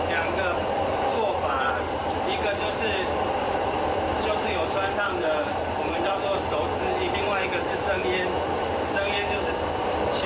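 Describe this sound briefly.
Steady loud roar of a commercial gas range under a large wok of boiling water, with indistinct voices underneath.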